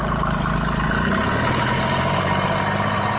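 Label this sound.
car engine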